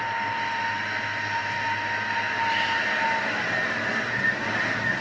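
A Thermomix kitchen machine runs at high speed, mixing a stiff streusel dough. It makes a loud, steady whirring with a high whine.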